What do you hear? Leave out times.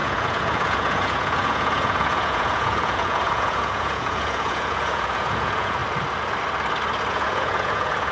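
Diesel engines running steadily.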